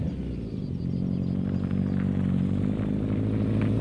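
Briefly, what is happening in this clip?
Air-cooled inline-four engine of a Honda CB1100-based custom motorcycle running as it approaches, growing louder.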